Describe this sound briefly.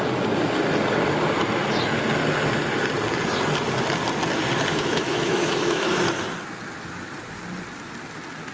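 OO gauge model train running on garden track.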